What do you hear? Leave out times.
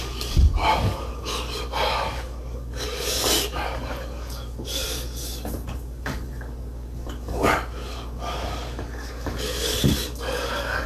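A man breathing hard and wheezing through his mouth, a pained reaction to the burn of an extremely hot chili chocolate bar.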